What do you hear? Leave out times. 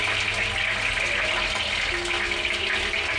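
Batter-coated lote fish (Bombay duck) chops sizzling and crackling steadily in hot oil in a frying pan.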